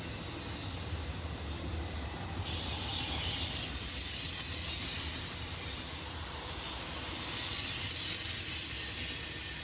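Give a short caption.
A train rolling by with a steady low rumble.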